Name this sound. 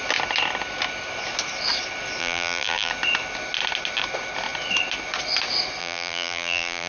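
handling noise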